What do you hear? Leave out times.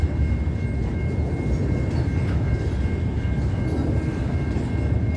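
Freight train of empty gondola cars rolling through a level crossing: a steady rumble of wheels on the rails.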